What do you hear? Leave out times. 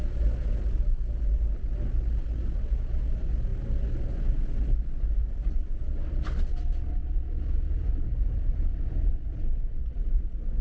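Steady low rumble of a car driving, heard from inside the cabin, its tyres running through standing floodwater on the road.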